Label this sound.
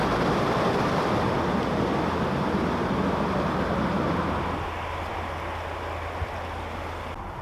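lock water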